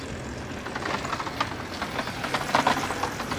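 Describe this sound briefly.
A vehicle passing in the street.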